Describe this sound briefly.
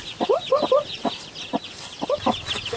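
Chickens clucking in short, scattered calls, over a continuous rapid high-pitched chirping.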